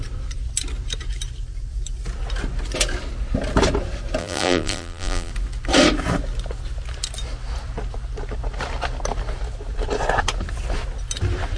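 Handling noise from small metal hardware: light clinks and rattles of a hot surface ignitor mounting bracket and screw, with two louder knocks about four and six seconds in. A steady low hum runs underneath.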